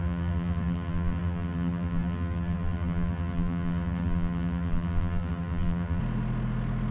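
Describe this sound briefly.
Thermo King trailer refrigeration unit running with a steady engine drone.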